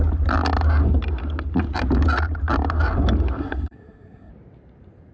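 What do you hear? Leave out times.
Rowing scull under way, heard from a camera on the hull: heavy wind rumble on the microphone, with water splashing and many sharp knocks from the oars and rigging.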